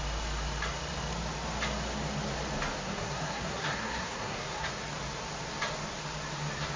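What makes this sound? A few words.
ticking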